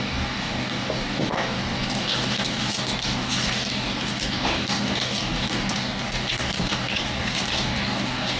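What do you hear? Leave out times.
Close handling of a handmade flower made of stiff plastic petals and crinkled leaves as wire is wound round its stems: scattered crinkles, rustles and small clicks.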